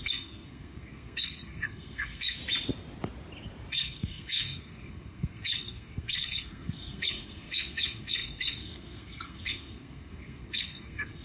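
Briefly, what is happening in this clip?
Songbirds chirping.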